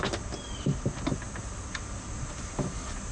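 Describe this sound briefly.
Hands working wiring and plastic connectors inside a plywood cabinet: scattered clicks, taps and knocks of wires and terminals.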